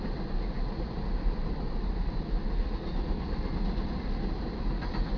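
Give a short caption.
Two long freight trains of loaded hopper cars rolling past each other on adjacent tracks: a steady rumble and rattle of steel wheels on rail.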